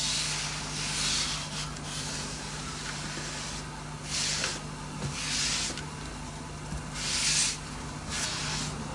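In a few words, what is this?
wallpaper smoother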